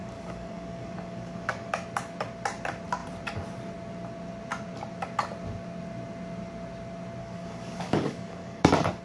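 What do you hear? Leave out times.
Pink slime pressed and worked by hand on a tabletop, giving small sharp clicking pops.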